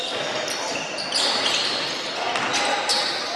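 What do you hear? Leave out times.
Basketball game sounds in a gym: sneakers squeaking in many short high-pitched chirps on the hardwood court, the ball bouncing, and players and spectators calling out.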